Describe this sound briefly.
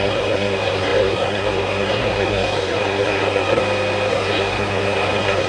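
Lathe running as a drill bit in its chuck bores into a metal block held in the toolpost: a steady motor hum with a high whine.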